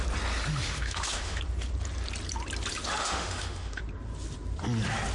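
Film soundtrack ambience: water dripping and trickling over a steady low rumble, with a brief louder sound about four and a half seconds in.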